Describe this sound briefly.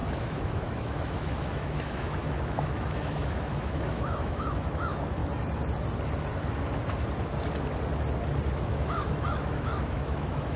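Gulls calling.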